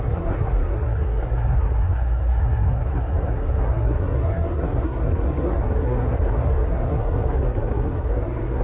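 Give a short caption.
Car driving along a road: steady tyre and road noise over a low engine rumble.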